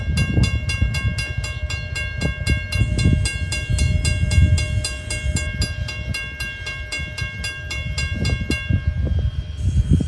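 Canadian National 89, a 2-6-0 steam locomotive, approaching under power with a low rumbling exhaust. A bell rings steadily at about three to four strokes a second and stops about eight and a half seconds in. A high steam hiss starts near the end.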